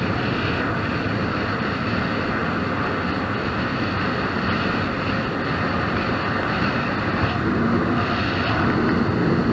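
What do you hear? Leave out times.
Steady wind rush and tyre and road noise on an e-bike's camera while riding along.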